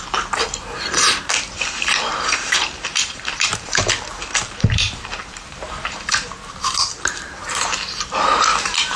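Close-miked chewing and biting: wet mouth sounds with many sharp crunchy clicks as soft egg pancake and then raw garlic cloves are eaten. A single low thump about four and a half seconds in is the loudest sound.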